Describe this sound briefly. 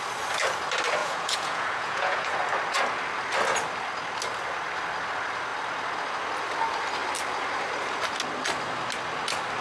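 An RV's folding metal entry steps and entry door being shut up: a series of short metal clanks and clicks as the steps are folded.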